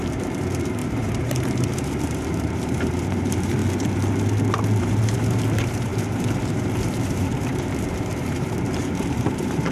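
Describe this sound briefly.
Car engine running with its note rising and falling, heard as a heavy low rumble from inside a car's cabin.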